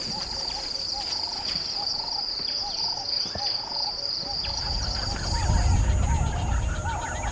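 Natural savanna ambience: a steady high-pitched insect drone that stops about two-thirds of the way through, and a short call repeating about twice a second. A low rumbling noise with faint high ticking comes in over the last few seconds.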